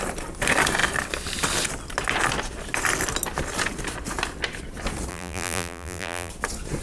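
Charcoal fire crackling in a brick grill pit while the burning lumps are poked and shifted with a wooden stick. The sound is irregular clicks and rustling, with one sharp knock about two seconds in.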